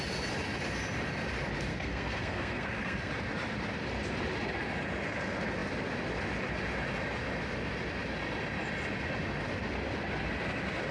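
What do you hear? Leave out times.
Cars of a mixed manifest freight train rolling past close by: a loud, steady rumble of steel wheels running on the rails.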